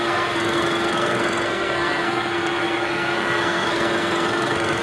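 Vertical milling machine running steadily, its end mill cutting a finger groove into the rim of an aluminum cap: a steady hum with constant cutting noise.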